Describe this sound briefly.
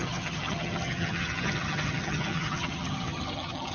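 Water pump running on a turtle tub, its return flow trickling and splashing steadily into the water.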